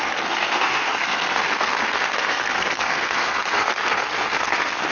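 Large outdoor crowd applauding steadily, thousands of hands clapping at once, with a faint high tone fading out about a second in.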